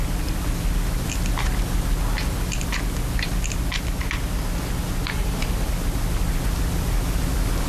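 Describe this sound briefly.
Hot glue gun being squeezed along a canvas: scattered small clicks and crackles over a steady low hum.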